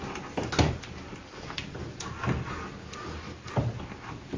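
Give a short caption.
Hand threading tools in use: irregular metallic clicks, knocks and scraping as a tap wrench and tap are handled and turned back and forth to cut a thread in metal.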